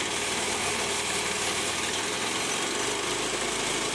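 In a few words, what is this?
sawmill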